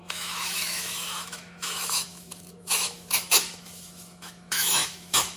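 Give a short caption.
A knife blade making a series of irregular rasping, scraping strokes.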